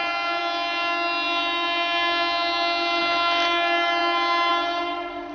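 Horn of an approaching southbound passenger train sounding one long, loud, steady blast of several notes together as it nears the grade crossing.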